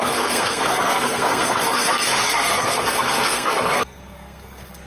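Vacuum cleaner motor running with a loud, steady rushing noise. It cuts off abruptly about four seconds in, leaving a quieter low hum.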